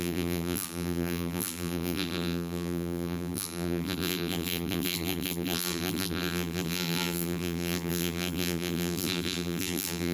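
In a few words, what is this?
hammer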